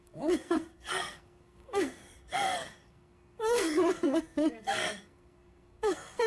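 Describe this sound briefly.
A woman sobbing, in short repeated bursts of crying and breath, with a faint steady hum underneath.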